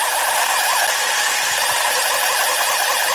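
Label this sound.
3D printer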